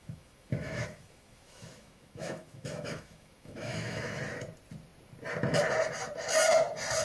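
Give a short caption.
Felt-tip pen scratching across paper in strokes of varying length with short pauses between them.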